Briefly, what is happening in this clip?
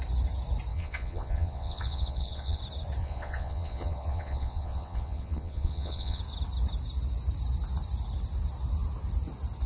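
A steady chorus of crickets, a continuous high chirring, with a few soft clicks and steps scattered through it.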